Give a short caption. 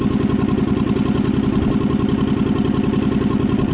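Engine of a small motorboat running steadily underway, with a fast, even beat.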